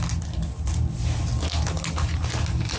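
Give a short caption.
Small toy packaging being handled and opened: plastic bags and paper wrapping crinkling and tearing in a run of quick, faint crackles.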